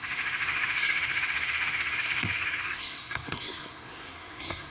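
A wild animal's rapid pulsing trill lasting about three seconds, with short high chirps repeating about once a second and a few sharp clicks near the middle.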